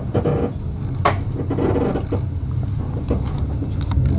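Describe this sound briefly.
A few faint clicks.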